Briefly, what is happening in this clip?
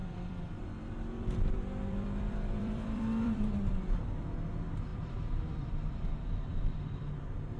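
Lotus Elise's four-cylinder engine pulling on the open road, heard from inside the cabin over steady road and wind rumble.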